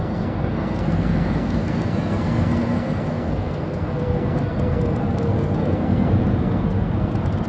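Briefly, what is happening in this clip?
A city bus under way, heard from aboard: steady engine and road rumble, with the engine note rising and falling a little as the bus changes speed, and light scattered rattles.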